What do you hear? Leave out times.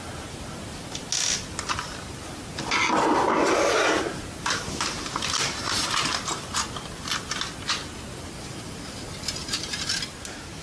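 Small plastic and metal toy parts being handled, with scattered clicks and rattles.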